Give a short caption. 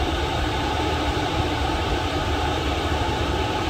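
VEVOR 8 kW diesel air heater running hot, its blower fan and burner making a steady rush of air.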